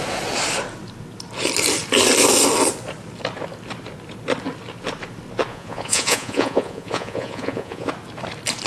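A person eating noodles close to the microphone: a loud slurp lasting about a second, then steady chewing with many small, wet mouth clicks.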